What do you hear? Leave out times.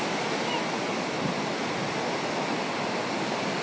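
Ocean surf washing and breaking over rocks in a steady rush of noise.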